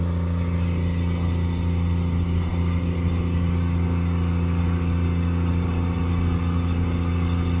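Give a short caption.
Grain vac running steadily, conveying shelled corn through its hoses into a grain trailer: an even, loud machine drone with a rush of air and grain.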